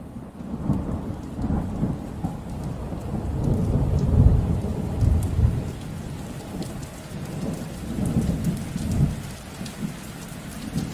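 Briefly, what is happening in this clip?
Rain fades in from silence.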